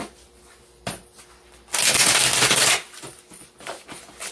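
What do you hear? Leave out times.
A deck of oracle cards being handled and shuffled.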